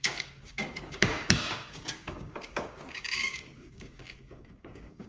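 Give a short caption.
Carbon fiber wheel well extension being pressed and tucked by hand into the plastic wheel liner: irregular small clicks, taps and rubbing.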